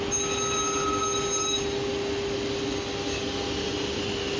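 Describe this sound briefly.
Martin T60C sliding table saw running steadily with a constant motor hum.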